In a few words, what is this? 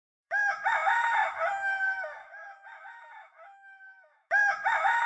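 rooster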